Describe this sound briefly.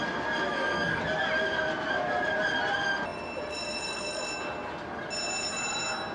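Children's miniature ride-on train running along its track with a steady rumble and clatter of wheels.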